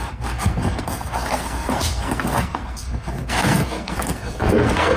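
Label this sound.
wallpaper sheet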